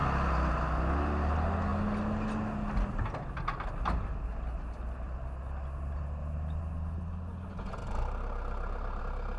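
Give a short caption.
Large John Deere farm tractor diesel engines running and revving, one after another.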